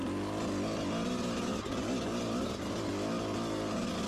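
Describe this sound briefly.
Two-stroke dirt bike engine running under load, its revs rising and falling with the throttle throughout.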